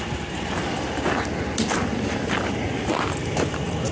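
Footsteps on a gravel road, with a few sharp clicks along the way.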